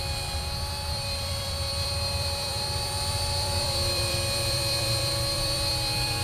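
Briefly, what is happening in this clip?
Matrix 250R electric flybarless RC helicopter in flight: a steady motor and rotor whine whose pitch wavers slightly as it manoeuvres, over a steady low rumble.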